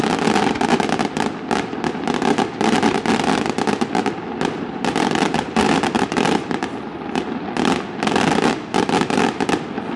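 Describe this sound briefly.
Aerial fireworks display.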